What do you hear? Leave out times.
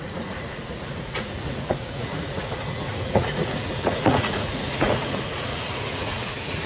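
Vintage open crossbench electric tramcar running over pointwork and growing louder as it nears, its wheels clicking irregularly over the rail joints and points, with a steady hiss that builds up.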